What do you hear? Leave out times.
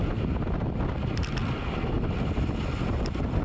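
Steady wind noise buffeting the microphone of a camera on a road bike ridden at race speed, a dense low rumble.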